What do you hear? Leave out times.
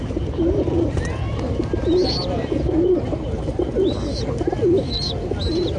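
A flock of racing pigeons cooing, many low coos overlapping without a break. A few short, high chirps come through now and then.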